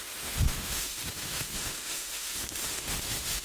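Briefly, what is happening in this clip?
Thin clear plastic bag crinkled and crumpled between the hands right at a microphone.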